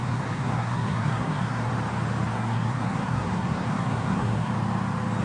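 Steady low hum of an engine running, with faint outdoor background noise.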